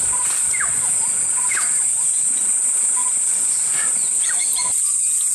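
Outdoor ambience of a steady high-pitched insect drone, with a bird repeating a short falling chirp several times.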